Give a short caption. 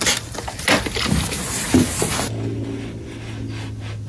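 Short bursts of spraying on a wet fibreglass rudder blade.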